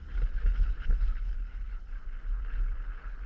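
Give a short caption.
Wind buffeting a GoPro's microphone in a steady low rumble on a fast downhill mountain-bike descent over a dirt trail, with short knocks and rattles from the bike over the rough ground.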